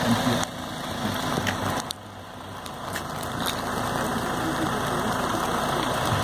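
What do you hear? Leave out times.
A box van's engine idling, under a steady hiss of sleet falling.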